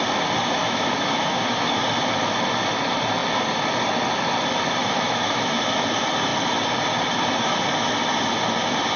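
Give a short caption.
Handheld gas torch burning with a steady hiss as its blue flame heats an aluminium tube, bringing the tube to temperature so it can be press-formed into an intake runner.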